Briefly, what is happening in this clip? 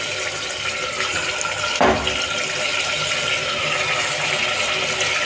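Mutton pieces sizzling as they are dropped into hot oil-separated masala in an aluminium pressure cooker: a steady frying hiss.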